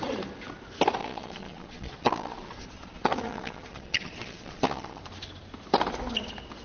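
A tennis serve and rally on a hard court: sharp pops of racket strikes and ball bounces, about one a second, eight in all, with little sound between them.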